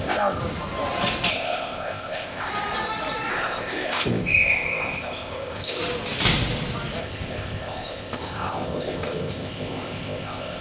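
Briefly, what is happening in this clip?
Hockey game sounds in a rink: players' distant shouts and calls.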